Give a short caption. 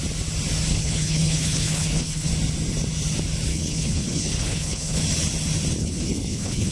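Wind buffeting the microphone over a low engine rumble.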